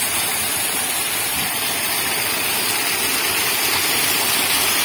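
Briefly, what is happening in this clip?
Fast-flowing stream water rushing and spilling over the edge of a brick channel in a small cascade, a steady loud rush that grows slightly louder.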